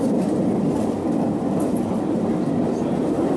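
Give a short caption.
Inside a London Underground Circle Line carriage on the move: the steady rumble and rattle of the train running on the track.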